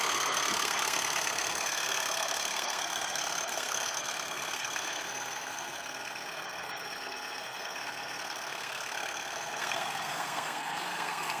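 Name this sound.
tractor engine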